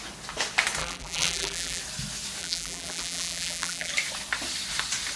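Water running steadily from a hose into a large stainless-steel pan, filling it with about 20 litres for a smoking brine, with a few short clicks in the first second or so.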